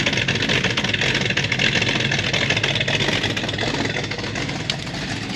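A 1965 Shelby GT350H Mustang's 289 V8 running steadily at idle. The engine is freshly started and still cold, and it is running really rich.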